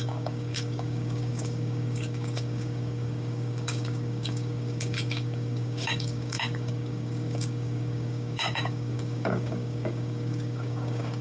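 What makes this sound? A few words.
crab shell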